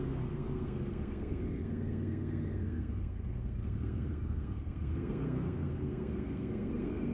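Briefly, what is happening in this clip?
Yamaha VMAX 1200's V4 engine running as the motorcycle rides off, its pitch rising and falling as it speeds up and slows.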